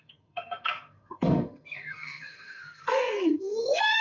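A single loud thump about one and a half seconds in, followed by a breathy exhale and then a woman's high-pitched squeal of joy that dips and climbs in pitch.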